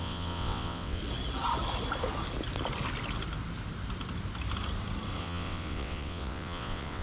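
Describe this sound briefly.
Fishing reel being cranked against a hooked steelhead that is fighting hard, its gears giving a fast, steady run of clicks.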